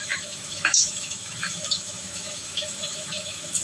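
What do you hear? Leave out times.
Battered cempedak fritters deep-frying in a wok of hot oil: a faint sizzle with scattered sharp pops and crackles.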